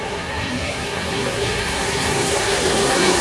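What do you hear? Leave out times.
A train passing through the station on the main line.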